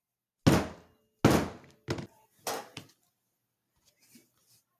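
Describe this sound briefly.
Four sharp knocks on a plastic cutting board while a small metal tool is worked into a piece of leather; the first two are the loudest.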